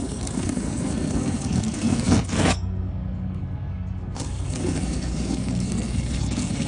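Knife blade drawn through soft foam, making a long scraping hiss twice: the first stroke ends under three seconds in and the next starts about a second and a half later. A low steady hum runs underneath.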